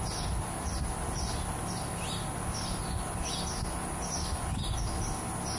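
A small bird calling over and over, short falling chirps about two a second, over a low background rumble.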